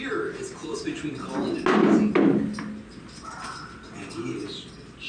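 Two sharp, hard knocks about half a second apart, with a short ringing after them, over faint background talk.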